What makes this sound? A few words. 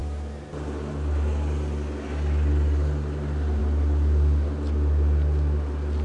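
car engine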